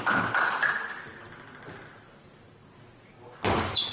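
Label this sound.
table tennis ball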